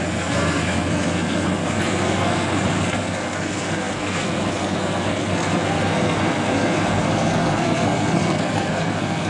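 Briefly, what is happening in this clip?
Baroness crawler flail mower's three-cylinder diesel engine running steadily under load while its Y-blade flail rotor cuts tall grass.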